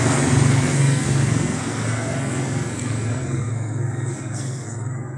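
A motor vehicle's engine running with traffic noise, a steady low hum that gradually grows fainter.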